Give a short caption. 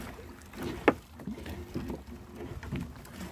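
A gill net being hauled and worked in a small wooden fishing boat: scattered sharp knocks and clicks against the hull over water sounds and a steady low hum.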